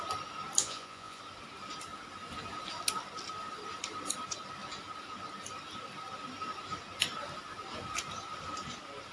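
A few sharp crackles and clicks of a small plastic sauce sachet being torn open by hand and teeth, over a steady background tone.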